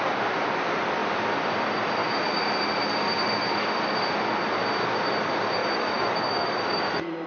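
MÁV class 431 electric locomotive running with a loud, steady rushing noise and a thin high whine over it, cutting off abruptly near the end.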